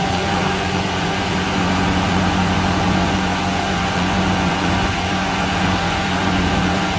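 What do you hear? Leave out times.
Concrete pump truck running steadily with a constant hum while its hydraulic boom is being repositioned.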